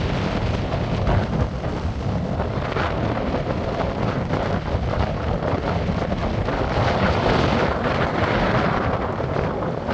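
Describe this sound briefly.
Wind buffeting the microphone: a steady rumbling rush with no distinct tones, swelling and easing slightly.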